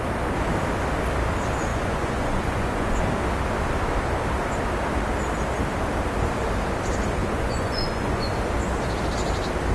A small chinees windchime I recorded at a summer night